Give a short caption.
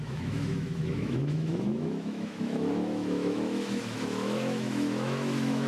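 Ford Raptor pickup's V8 engine revving hard again and again under load as the truck churns through deep mud and water, its pitch climbing and falling.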